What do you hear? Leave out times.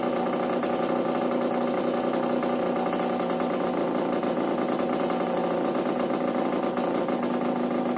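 Yamaha DTR 125 single-cylinder two-stroke engine, fitted with an aftermarket Big One exhaust, running steadily and loud.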